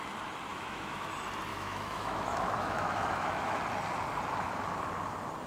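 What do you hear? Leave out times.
A vehicle passing at a distance.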